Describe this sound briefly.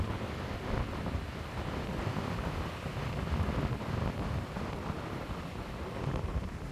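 Rough sea surf breaking and washing up a sandy beach in repeated surges, with wind buffeting the microphone in low rumbling gusts.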